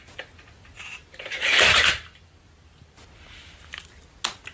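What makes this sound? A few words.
toy dinosaur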